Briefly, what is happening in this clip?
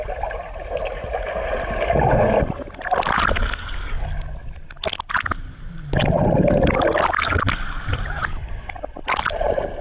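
Swimming-pool water heard through a submerged camera.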